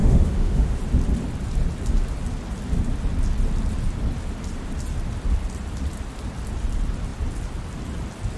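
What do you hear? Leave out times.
Steady rain with rolling thunder.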